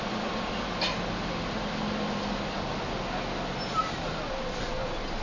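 Bus diesel engine idling with a steady hum while the bus stands still, with a short sharp hiss about a second in and a brief click near four seconds.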